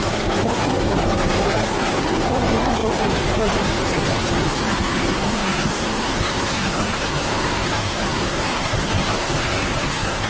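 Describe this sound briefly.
Steady rain.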